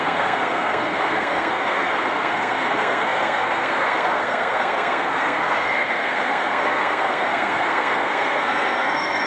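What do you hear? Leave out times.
A train running slowly alongside a station platform, its wheels rumbling and grinding on the rails.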